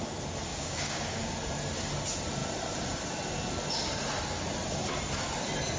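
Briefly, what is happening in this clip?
Injection moulding machines and a servo inserting robot running steadily on a factory floor. About a dozen short, sharp clicks and hisses are scattered through the steady noise.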